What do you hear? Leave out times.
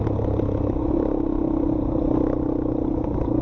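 Sport quad (ATV) engine running under hard riding, its pitch rising and falling as the throttle opens and closes, heard through a helmet-mounted camera.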